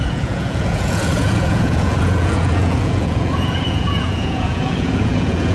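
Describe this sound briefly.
Steady road traffic rumbling past, while petrol runs from an upturned plastic bottle into a scooter's fuel tank.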